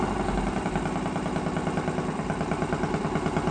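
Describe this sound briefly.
Modified Honda GX160 single-cylinder engine, built with a Dyno Cam, ported head, Mikuni carburetor and a header-and-muffler kit, running on a test stand.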